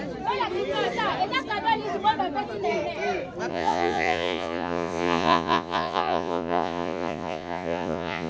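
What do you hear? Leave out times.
Several people talking at once: lively, overlapping chatter of a seated group.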